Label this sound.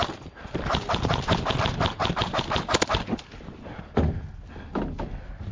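airsoft gun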